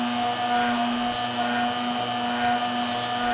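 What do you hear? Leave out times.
RotoZip spinning a stack of Dremel sanding drums on a quarter-inch bolt, driven up and down by a DIY CNC machine as an improvised oscillating spindle sander, with a steady motor whine as the drums sand a hardwood clock gear between its teeth.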